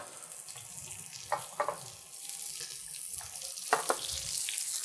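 Butter and pork fat sizzling steadily in a frying pan with potatoes and rosemary, with a few light clicks of metal tongs as the pork loin is lifted out.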